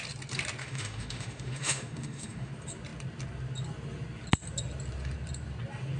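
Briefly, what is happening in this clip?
Small metal sprockets from a Sagmit 11-speed bicycle cassette clinking against each other as they are handled.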